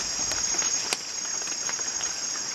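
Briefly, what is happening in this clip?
Steady, high-pitched insect chorus of the rainforest, a continuous shrill trilling, with a few scattered sharp clicks and taps.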